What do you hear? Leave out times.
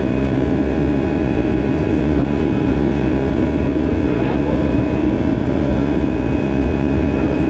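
Airbus A320 cabin noise during the climb after take-off: a steady jet-engine drone and airflow rush with several steady humming tones, heard from inside the cabin next to the engine.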